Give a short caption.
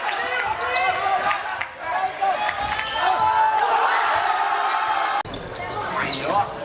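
Basketball being dribbled on a wooden gym floor during live play, with repeated bounces, amid the talking and shouting of players and onlookers.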